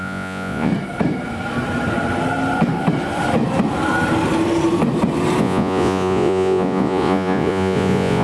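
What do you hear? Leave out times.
A Tobu Tojo Line electric train passing close by: wheels clattering over rail joints, with a motor whine that shifts in pitch.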